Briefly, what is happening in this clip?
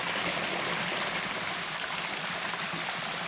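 Forest stream flowing steadily over rocks, with a small cascade.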